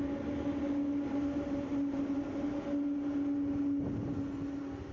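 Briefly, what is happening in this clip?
Twin WAG-9 electric locomotives of a loaded freight train passing close by.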